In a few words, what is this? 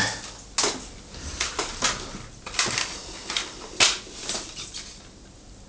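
packaging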